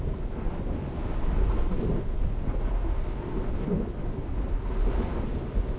Sea (under a rock)
Phasing, Field-recording, Sea, Waves